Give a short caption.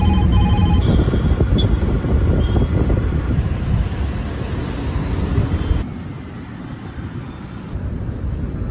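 Auto-rickshaw engine and street traffic noise.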